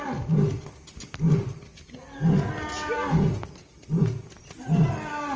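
Asiatic lion roaring in a repeated series of short calls, about one a second, roughly seven in all.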